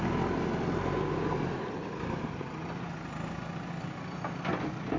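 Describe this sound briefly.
JCB 3DX backhoe loader's diesel engine running, its pitch rising and falling as the machine is driven and worked.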